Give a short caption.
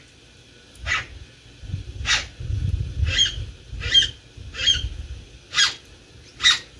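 Bird calls: a fast chattering run of about a dozen sharp notes.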